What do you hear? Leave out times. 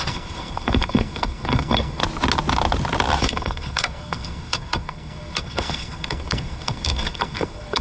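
Buttons and switches in a 2004 Cadillac XLR's cabin being pressed one after another: a long, irregular run of sharp clicks.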